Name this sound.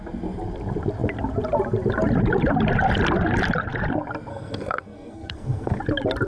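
underwater bubbles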